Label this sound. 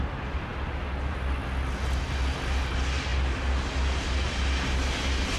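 freight train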